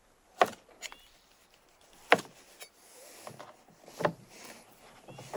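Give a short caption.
Cleaver slicing through raw lamb fat and knocking on a wooden cutting board.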